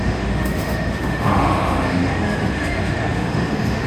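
Steady background hum of an airport terminal heard from behind the window glass, with a faint high whine running through it and a short, distant voice about one and a half seconds in.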